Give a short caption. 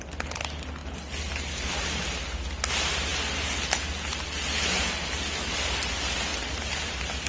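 A crinkly snack bag rustling and crackling as a raccoon handles it and rummages inside it for chips, with many sharp crinkles. A steady low hum runs underneath.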